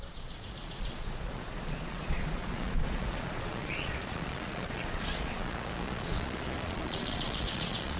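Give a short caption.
Outdoor ambience: a steady rushing noise with a low rumble.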